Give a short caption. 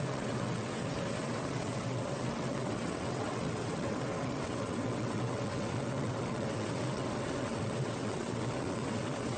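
A steady mechanical hum and hiss, unbroken throughout, with no distinct knocks or changes.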